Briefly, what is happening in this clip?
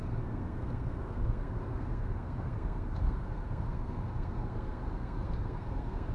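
Car cabin noise while driving on a wet highway: a steady low rumble of the car and its tyres on rain-soaked pavement. Scattered faint ticks of raindrops hitting the windshield.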